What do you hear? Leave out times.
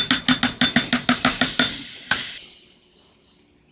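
Scattered clicks and knocks as hot sauce is poured onto a metal tablespoon.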